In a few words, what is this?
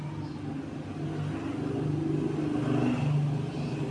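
engine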